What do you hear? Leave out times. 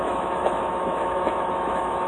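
Steady machine hum at a truck fuel pump while the truck is being fuelled, holding several fixed tones, with scattered light clicks.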